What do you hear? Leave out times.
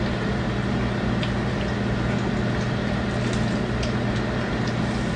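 Oreos deep-frying in a pan of hot oil: an even sizzle with a few small pops, over a steady low hum. The oil is running too hot, as the cooks say.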